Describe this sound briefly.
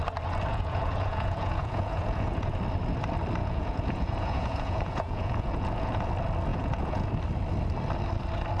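Steady riding noise from a bike in motion.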